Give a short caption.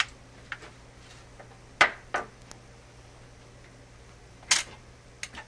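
Record changer cycling.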